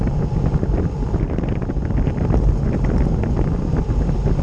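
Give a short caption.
Steady wind rush on the microphone of a camera mounted on a road bicycle riding at speed, mostly a low rumble.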